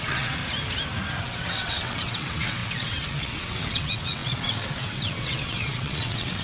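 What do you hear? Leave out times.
Outdoor rural ambience: scattered short bird calls over a steady low rumble.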